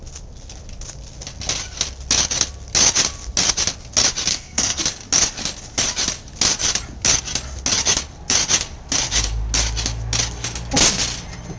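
Footsteps of sneakers on a concrete driveway, about two a second, faint at first and growing louder as they come closer, with one sharper, louder click near the end.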